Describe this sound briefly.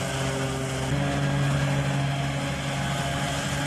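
Tractor engine running under load while driving a trailed forage chopper, with the whirr of the mower and chopper cutting and blowing the crop. The engine hum is steady but changes abruptly several times.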